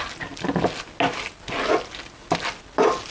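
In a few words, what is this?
stirring spatula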